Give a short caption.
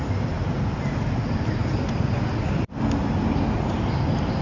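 Forest ambience: a steady high-pitched insect drone over low background rumble, with a few faint ticks.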